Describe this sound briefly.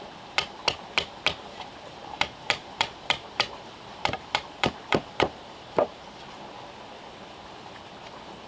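Hand-pumped hollow-log piston bellows.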